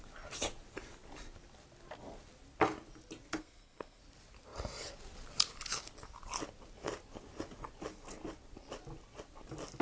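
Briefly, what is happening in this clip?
Close-miked eating sounds of a man eating dhido and pork trotter curry by hand: chewing and biting with many irregular wet clicks and crunches.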